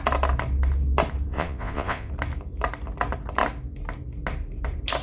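Plug-in analog timer relay (TDR) being worked loose and pulled out of its socket: a run of irregular plastic clicks and scrapes, loudest a little after four and a half seconds in.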